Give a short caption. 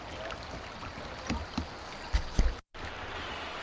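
River water rushing and splashing around a kayak in shoals, with short paddle splashes.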